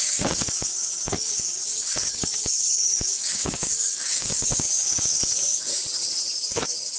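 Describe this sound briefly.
A few faint knocks.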